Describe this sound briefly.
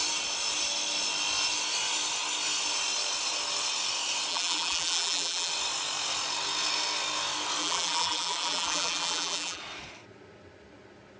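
Table saw running and ripping a thick wood slab.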